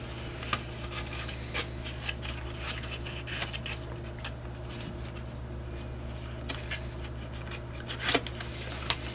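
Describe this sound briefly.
Scattered light clicks, taps and scrapes of a Blu-ray box set's cardboard box and cases being handled.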